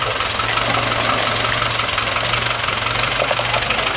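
Land Rover Defender 90's 2.5-litre four-cylinder Tdi turbodiesel running steadily at low revs as the truck crawls slowly over rock ledges, with a few brief clicks.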